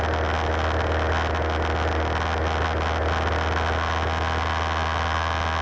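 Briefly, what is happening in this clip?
Single-engine piston airplane's engine and propeller running steadily in flight, heard from inside the cockpit.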